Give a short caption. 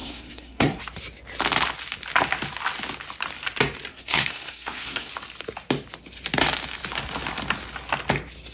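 Blocks of Ader gym chalk being crushed and crumbled by hand.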